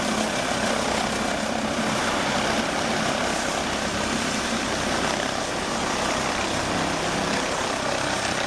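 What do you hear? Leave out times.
MD 902 Explorer air ambulance helicopter running on the ground with its rotors turning.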